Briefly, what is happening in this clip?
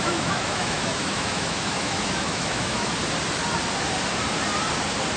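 Steady rush of Looking Glass Falls, a waterfall pouring over a rock ledge into its pool, an even roar of water.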